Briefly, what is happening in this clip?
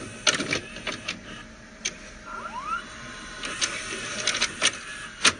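VCR loading and starting a videocassette: an irregular run of mechanical clunks and clicks over a background of tape hiss.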